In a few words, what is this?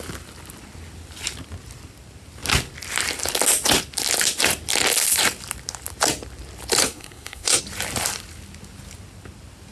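slime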